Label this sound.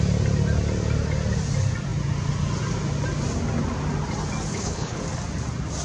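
vehicle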